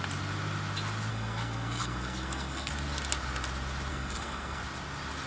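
A few sharp clicks and light knocks of hands working a brake caliper and its greased slide pin, over a low, steady hum.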